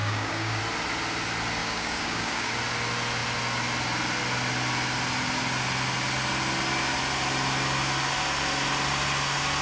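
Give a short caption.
Stock 6.7L Cummins inline-six turbo-diesel in a 2014 Ram pickup making a full-throttle baseline pull on a chassis dyno: the engine comes in sharply and builds steadily.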